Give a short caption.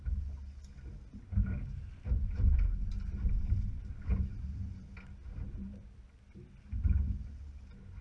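Wind and sea noise on a small open boat.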